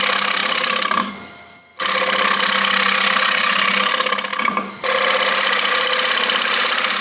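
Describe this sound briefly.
A gouge cutting the face of a pine disc spinning on a wood lathe.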